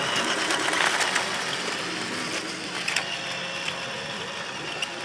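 Radio-controlled model truck driving on asphalt: the steady whir of its electric motor and gearbox, loudest about a second in and then slowly fading as it moves away.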